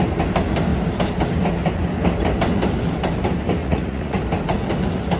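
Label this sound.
train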